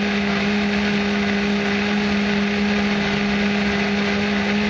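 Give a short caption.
Countertop blender motor running steadily while pureeing a thick mash of cranberries, raisins and water.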